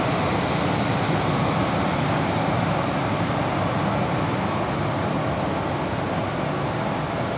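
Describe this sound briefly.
TEPO-AUTO TP-1201-1 tunnel car wash machine running, its swinging curtain of cloth strips brushing over a car: a loud, steady mechanical noise that holds even throughout.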